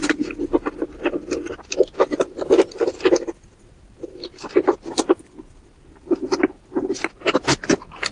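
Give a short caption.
Hand screwdriver with a Torx bit undoing the screws of a washer-dryer's metal heater and fan duct housing: scattered clicks and short bouts of metal-on-metal scraping as screws are turned out.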